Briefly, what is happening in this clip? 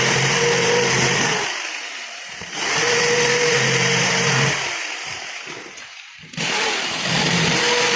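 Electric jigsaw cutting through an MDF sheet in four spells, its motor winding down briefly between them.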